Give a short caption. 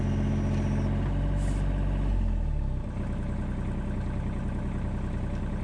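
Compact excavator's engine running at raised throttle.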